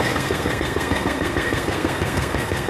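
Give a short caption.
Hydraulic demolition hammers on Caterpillar excavators pounding a concrete bridge in rapid, repeated blows over the steady running of the diesel engines. The hammering comes in spells.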